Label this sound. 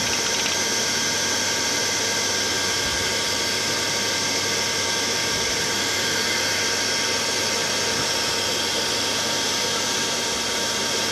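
hairdryer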